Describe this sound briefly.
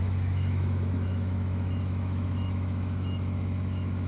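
Heavy diesel earthmoving machinery running loud and steady under load, with a reversing alarm beeping.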